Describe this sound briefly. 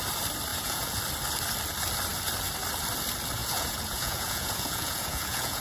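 Fountain water splashing down into its basin in a steady, unbroken rush.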